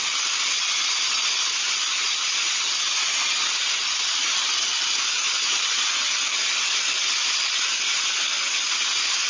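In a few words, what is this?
angle grinder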